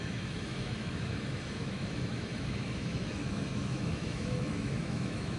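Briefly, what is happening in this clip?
Laser engraving machine running while it engraves glass.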